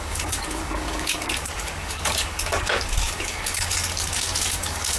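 Scissors snipping a small cardboard blind box and the packaging being opened by hand: a scatter of light clicks and crinkles, with one sharper click about three seconds in.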